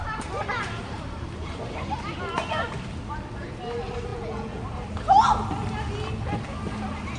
Montreal: Westmount municipal pool - Westmount municipal pool
equipment used: Marantz
Kids playing at Westmound municipal pool
QC, Canada, 27 June 2009